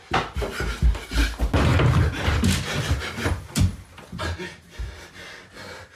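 A man breathing hard in bed, with the rustling and knocks of his movement on the bedding and the bed frame.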